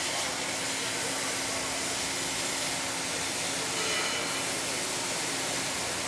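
Plasma torch of a CNC beam coping machine cutting through a steel beam: a steady hiss of the arc and cutting gas, with a faint steady hum underneath.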